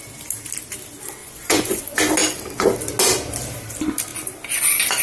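Wooden spatula scraping and knocking against a non-stick kadhai and a glass bowl as thick tomato chutney is scooped out: a series of sharp knocks and scrapes.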